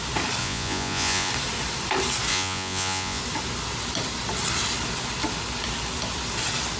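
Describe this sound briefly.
Hand-chopped meat sizzling in oil in a stainless steel skillet as it is stir-fried until cooked through, with a steady hiss and frequent irregular clicks and scrapes of the utensil against the pan.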